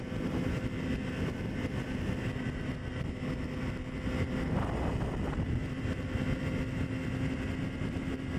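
2007 Yamaha YZF-R6's inline-four engine running at a steady highway cruise, its pitch holding level, under a constant rush of wind noise on the helmet-mounted camera.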